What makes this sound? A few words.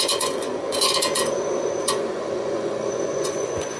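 metal tube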